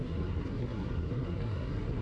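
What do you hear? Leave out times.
Lada Granta's four-cylinder engine running steadily at about 3,500 rpm with its Jatco JF414E automatic in fourth (overdrive) gear, heard from inside the cabin. The driven front wheels are spinning freely off the ground on blocks, so the engine holds a constant, even note.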